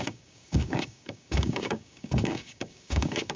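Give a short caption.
A man walking barefoot across a creaky rug.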